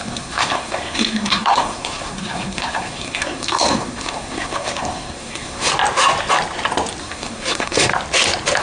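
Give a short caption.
A Border Collie eating kibble mixed with yogurt from a bowl: irregular crunching and clicking of the kibble against the bowl, with wet licking.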